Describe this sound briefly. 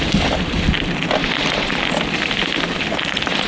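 Moving bicycle ride: wind on the microphone and rolling noise over pavement, with scattered light clicks and rattles.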